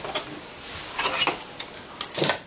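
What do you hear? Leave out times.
Scattered light taps and clicks of gloved hands pressing double-sided tape down along the sheet-metal frame of an LCD panel.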